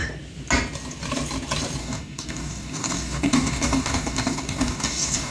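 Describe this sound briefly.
Wire whisk beating wet pumpkin-bread batter in a stainless steel bowl: a steady, quick clatter of strokes scraping and clicking against the metal.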